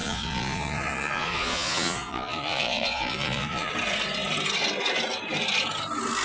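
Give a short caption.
Tractor diesel engine running steadily: a low, even hum under a constant noisy wash.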